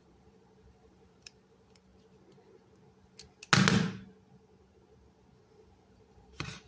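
Wire-bending pliers and orthodontic wire giving a few faint metallic clicks as the wire is bent. About three and a half seconds in there is a louder brief knock with a short swish, and two smaller knocks near the end.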